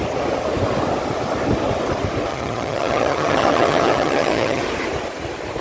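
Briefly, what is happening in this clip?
Small waves breaking and washing up the sand and around boulders.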